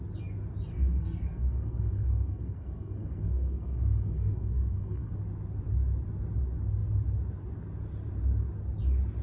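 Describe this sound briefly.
iPhone on-screen keyboard clicks as a password is typed.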